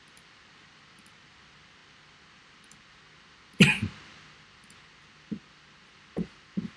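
A single cough about three and a half seconds in, over a faint steady hiss, followed by three short, low, soft sounds.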